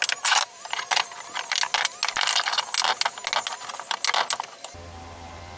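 Metal clamps clicking and clinking as they are set and tightened on a wooden frame joint: a quick, irregular run of sharp metallic clicks that stops about four and a half seconds in.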